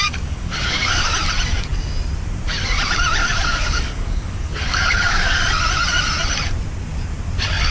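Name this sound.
fishing reel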